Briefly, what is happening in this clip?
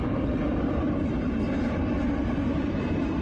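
Boeing C-17 Globemaster III's four turbofan jet engines running loud and steady as the transport passes low overhead, a faint high whine over the rumble.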